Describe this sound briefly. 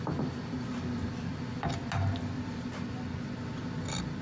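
Sushi-kitchen work sounds: scattered knocks of a knife on a cutting board and clinks of plates and utensils as sashimi is plated, over a steady low hum.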